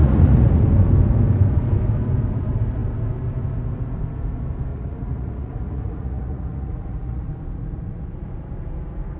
Jet airplane take off with strong ground whoosh.